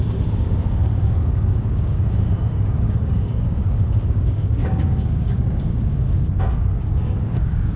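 Steady city street traffic noise, a constant low rumble, with a few light clicks about five and seven seconds in.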